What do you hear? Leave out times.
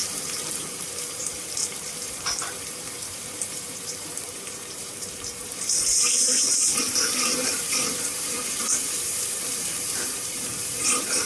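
Ginger-garlic paste sizzling in hot oil with browning onions in an aluminium pot.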